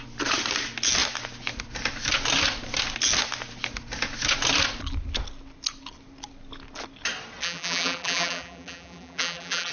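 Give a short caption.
Typewriter being typed on in bursts of rapid clattering key strikes with pauses between them.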